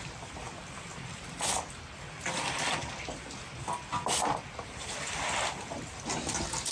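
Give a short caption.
Shredded cabbage, beet and carrot being tossed and squeezed by hand in a large metal tray: a low wet rustling, with three louder scrunches.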